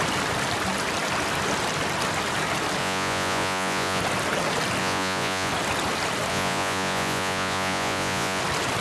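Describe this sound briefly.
Creek water rushing steadily over rocks and small rapids.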